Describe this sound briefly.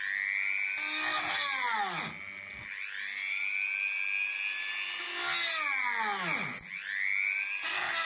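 High-speed rotary tool in a drill stand drilling a row of small holes in a wooden strip.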